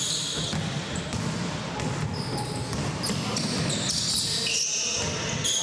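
Basketball game in play on an indoor court: the ball bouncing, with short high squeaks of sneakers on the floor.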